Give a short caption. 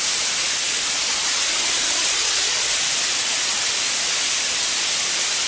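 Steady hiss of white-noise static that starts and stops abruptly at edit cuts.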